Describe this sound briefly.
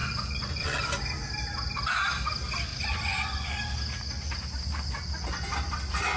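A hen clucking in short calls on and off, with a steady high insect drone underneath.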